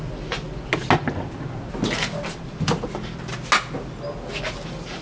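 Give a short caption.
Objects being picked up off a desk and set down: a string of knocks and clunks with handling rustle between.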